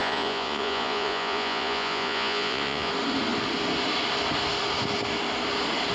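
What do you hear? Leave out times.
Antonov An-124's four turbofan engines running as the freighter moves on the runway.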